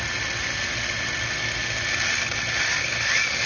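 RC car's brushless motor and drivetrain spinning up under light throttle on the bench, driven by a Castle Mamba Monster XL2 ESC, with a high steady whine and whirring; the pitch rises briefly near the end. The ESC is running the motor normally after its blown capacitors were replaced.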